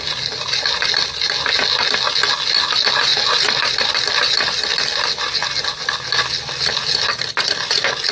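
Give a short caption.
Metal spoon stirring a gritty baking soda, coconut oil and lemon juice paste in a small bowl, scraping and clicking against the bowl.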